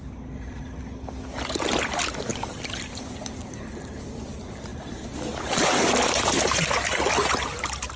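Water splashing and sloshing, loudest for about two seconds from just before five and a half seconds in, with a smaller splash about one and a half seconds in, as a salmon is lowered back into the river and released.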